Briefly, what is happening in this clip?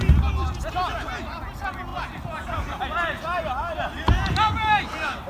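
Football players' distant shouts and calls across the pitch, with a few sharp thuds of the ball being kicked scattered through.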